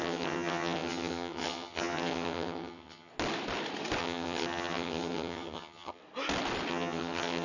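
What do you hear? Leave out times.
Strings of firecrackers going off in rapid crackling runs of bangs.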